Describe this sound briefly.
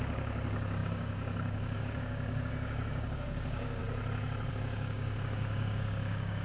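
Diesel engine of a UNC-060 skid steer loader running steadily under hydraulic load as it lifts a log, its pitch shifting slightly now and then.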